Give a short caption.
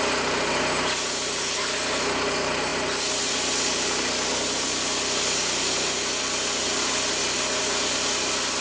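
Harbor Freight Predator 212cc single-cylinder engine running steadily, driving the Emglo air compressor pump. The tank is not building pressure because air is leaking at a valve.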